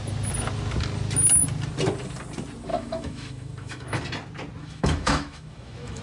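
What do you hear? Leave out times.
Scattered clicks and handling noise over a steady low hum.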